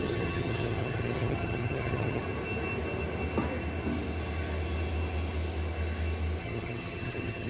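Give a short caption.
Indian Railways WDG4D diesel locomotive running light past on a trial.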